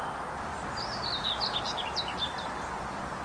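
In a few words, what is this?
bird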